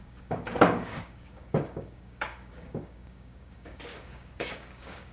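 Picture frames being handled and hung on a hallway wall: a short rustle, then several separate light knocks and taps of the frames against the wall.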